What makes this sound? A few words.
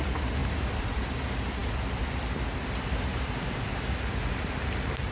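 rain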